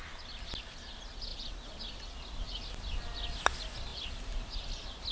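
Birds chirping over and over with a low steady rumble underneath; about two-thirds of the way through, a putter strikes a golf ball with one sharp click.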